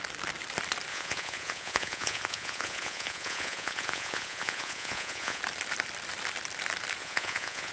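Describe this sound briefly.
Steady rain falling.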